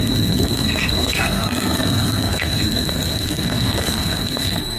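Glass wine bottle being handled and opened, with a few soft clicks and one sharper click about two and a half seconds in, over a steady faint high-pitched whine.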